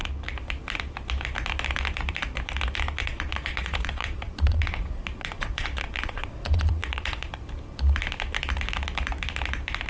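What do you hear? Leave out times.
Fast, continuous typing on a Zoom65 mechanical keyboard with stock JWK switches and all foams fitted, a rapid stream of key clicks with a deep undertone.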